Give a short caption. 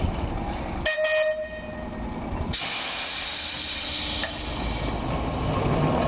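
Manx Electric Railway tram car and trailer moving on the rails during a gravity shunt, with a steady rolling rumble.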